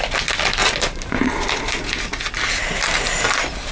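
Scissors snipping through clear transfer tape over vinyl, with the plastic sheet crinkling as it is handled: a run of short, irregular snips and crackles.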